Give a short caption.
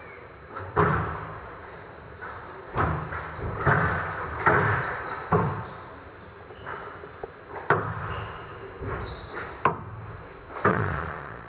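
Squash rally.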